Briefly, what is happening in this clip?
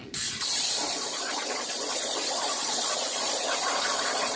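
CNC plasma torch recutting holes in quarter-inch mild steel on a 60 amp unshielded consumable.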